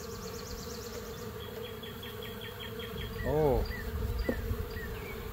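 Honeybees buzzing steadily around an opened hive, with a brief louder buzz that bends up and down in pitch a little over halfway through.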